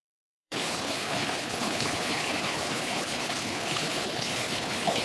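Steady splashing hiss of water churned by the propeller of a 17 lb thrust Sears electric trolling motor pushing a small boat along, starting just under a second in. A brief sharp sound stands out near the end.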